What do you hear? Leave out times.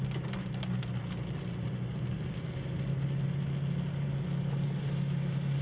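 Car in rain heard from inside the cabin.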